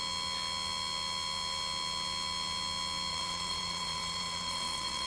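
Steady electrical hum and buzz, several constant tones at once over faint hiss, with no speech.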